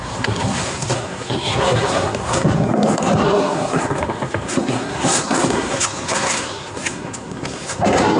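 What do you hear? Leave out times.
Handling noises of a patrol SUV's rear door and seatbelt being worked by hand: a scatter of clicks and knocks.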